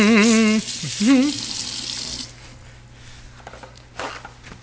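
A kitchen tap runs while hands are washed under it, and a voice sings a few long, wavering held notes over it in the first second and a half. The water shuts off about two and a half seconds in, followed by faint clicks and handling sounds.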